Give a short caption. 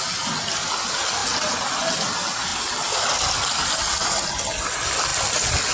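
Steady rushing of floodwater running through a flooded street, a continuous hiss of water.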